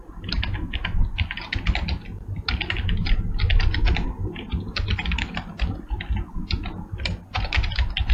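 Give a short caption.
Fast typing on a computer keyboard: runs of keystrokes with short pauses between them.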